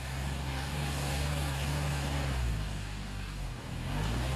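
UAZ Patriot's engine revving under load as the SUV tries to drive out of deep snow with its wheels spinning. The revs sag about three seconds in and climb again near the end.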